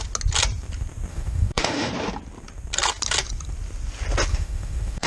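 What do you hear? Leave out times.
12-gauge shotgun firing birdshot.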